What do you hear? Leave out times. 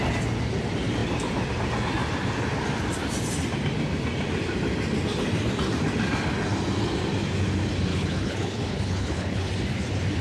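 Freight train cars rolling past, a steady, unbroken noise of steel wheels running on the rails.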